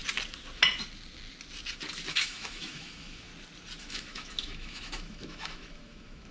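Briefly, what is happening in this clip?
A chef's knife cuts through grilled eel and strikes a wooden cutting board, with tongs clinking against the blade.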